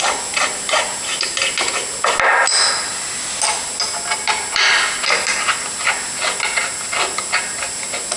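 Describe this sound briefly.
Irregular light metallic clicks and taps from a bearing flange, shaft and bolts being fitted by hand to a cast-iron lathe apron. They come in scattered clusters with short pauses between them.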